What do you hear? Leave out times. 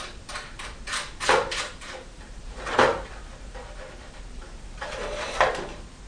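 Small metal parts of a headset jack clicking and scraping against a sheet-aluminium console panel as the jack is fitted into its hole by hand.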